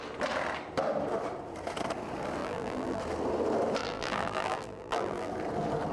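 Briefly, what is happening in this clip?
Skateboard wheels rolling loudly over rough pavement close by, broken by sharp clacks and scrapes of tricks on a concrete ledge.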